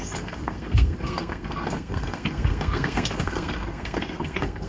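Pencil scratching as it traces around a bowtie template on a wooden board, with light taps and one dull knock about a second in.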